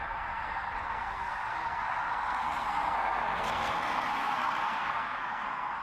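Boeing 777-300's twin jet engines at takeoff power during the takeoff roll: loud, steady jet noise that swells a little around the middle.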